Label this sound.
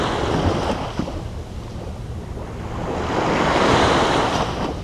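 sea waves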